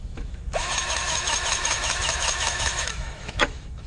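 Battery-powered grease gun motor running for about two and a half seconds with a fast pulsing beat, about six pulses a second, pumping grease into a fitting. A single sharp click follows shortly after it stops.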